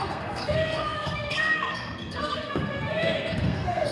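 A basketball being dribbled on a hardwood gym floor, a series of low bounces, under the voices of players and spectators in the hall.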